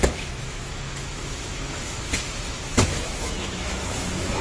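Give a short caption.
Wrapped bundles of books knocking against the truck bed as they are lifted and handed out during unloading: four sharp thuds, over a steady low rumble.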